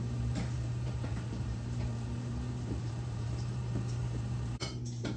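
Steady electric hum of an Axeman-Anderson 130 coal stoker's combustion fan and the boiler's circulator pump running, with a few faint clicks.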